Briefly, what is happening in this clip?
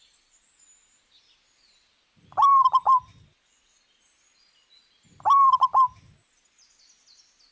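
Zebra dove (perkutut) cooing.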